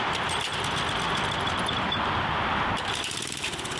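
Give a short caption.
Minibike's small engine running steadily.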